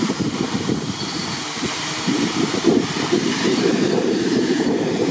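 Small quadcopter drone's electric motors and propellers running as it descends and sets down to land, louder from about halfway through as it comes down close, with gusty wind on the microphone.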